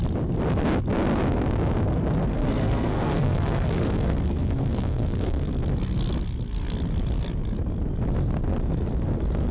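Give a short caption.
Sport quad (ATV) engine revving up and down as it is ridden on sand, mixed with heavy wind buffeting on the microphone.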